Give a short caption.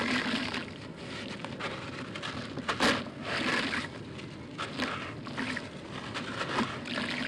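Hands crumbling and pouring dry crushed concrete.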